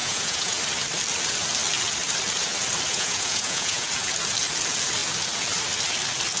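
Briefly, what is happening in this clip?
Steady rain falling on a puddled yard and wet plant leaves: an even hiss with many small drop taps.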